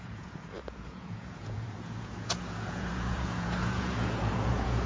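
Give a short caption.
A car approaching along the street.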